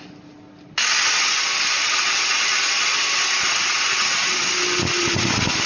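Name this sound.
angle grinder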